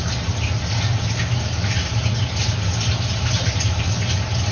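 Kitchen tap running in a steady rush, water splashing as hands are rinsed clean under it.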